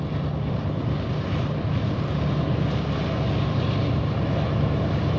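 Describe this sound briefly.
Norfolk Southern freight train's diesel locomotives heard across open water: a low, steady rumble that grows gradually louder.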